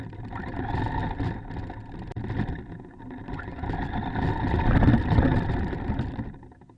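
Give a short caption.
Traxxas Stampede RC truck driving through snow, heard from on board: a steady motor and drivetrain whine over the rough noise of the tyres churning snow, swelling and easing with the throttle.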